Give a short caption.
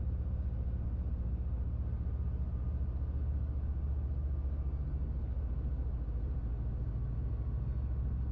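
Shacman X3000 heavy truck's diesel engine running steadily under way, heard inside the cab.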